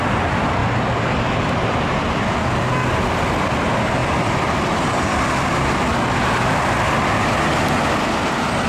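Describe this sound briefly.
Steady road traffic on a multi-lane road: cars, trucks and a bus driving past with a continuous hum of engines and tyres.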